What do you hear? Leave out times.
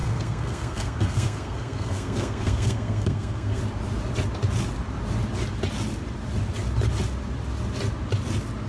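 Bread dough being kneaded by hand on a tabletop: irregular knocks and thumps of hands and dough against the table over a steady low rumble.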